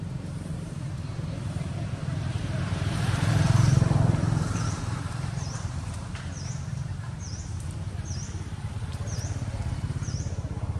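A motor vehicle's engine rumbles steadily, swelling as it passes about four seconds in and then easing off. From about five seconds in, a bird repeats a short high chirp a little more than once a second.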